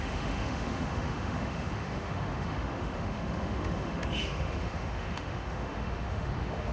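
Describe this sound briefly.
City street traffic with a steady rumble of engines and tyres from passing cars and buses.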